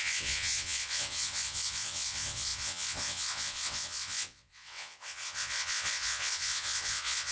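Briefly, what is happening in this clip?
Black sandpaper rubbed by hand in quick back-and-forth strokes along a wet steel sword blade.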